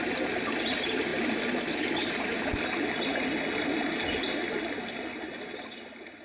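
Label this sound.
stream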